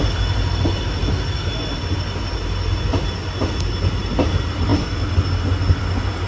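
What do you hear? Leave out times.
Passenger train arriving at a platform: a heavy rumble that is loudest as the leading cars pass, with high brake and wheel squeal falling in pitch as it slows. In the later part, scattered knocks of wheels over rail joints sound as the train creeps toward a stop.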